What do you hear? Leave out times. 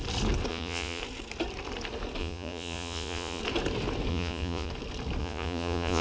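Ibis Ripley full-suspension mountain bike ridden fast over dirt and rocky singletrack: tyres crunching and a steady clatter of small knocks and rattles from stones, chain and frame. Wind rumbles on the microphone.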